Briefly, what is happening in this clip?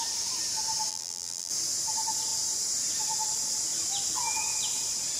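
Steady high-pitched drone of an insect chorus.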